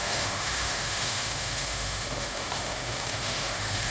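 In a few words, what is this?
sizzling sauce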